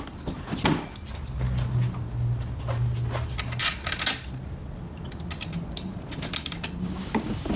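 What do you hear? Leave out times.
Chrome side pod bars and hardware clinking and knocking against a steel kart chassis as the side pod is fitted.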